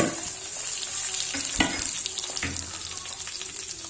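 Boiled amla (Indian gooseberry) pieces sizzling in hot mustard oil as they are spooned into the kadhai, a steady frying hiss, with three sharp knocks of the spoon against the pan.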